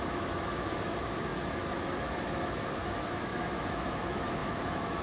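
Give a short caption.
Car wash exit air dryer blowers running, a loud steady rush of air with a constant whine.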